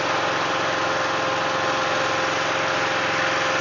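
A steady mechanical drone like an idling engine, with a constant pitched whine on top, unchanging throughout.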